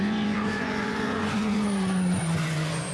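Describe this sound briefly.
Mk2 Ford Escort rally car's engine revving hard.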